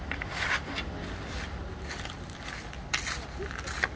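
A few footsteps in slide sandals, scuffing on a sandy dirt path about once a second, over a steady low wind rumble.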